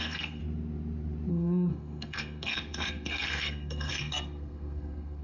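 Kitchen utensils and dishes scraping and clinking in a run of short, irregular scrapes, with one sharp click near the end.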